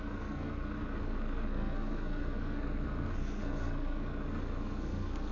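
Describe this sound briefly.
Mercedes-Benz Citaro facelift city bus's diesel engine idling steadily.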